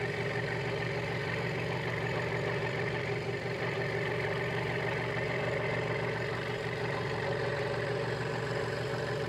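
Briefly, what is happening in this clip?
Hegner Multicut 2S scroll saw running steadily, its reciprocating blade cutting a small piece of wood.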